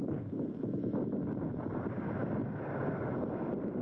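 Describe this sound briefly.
Battle sound of continuous gunfire and explosions: a loud, unbroken din of rapid crackling shots with artillery blasts mixed in.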